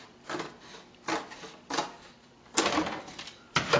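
Scissors snipping through a thin cardboard template: a run of separate crisp cuts, about one a second.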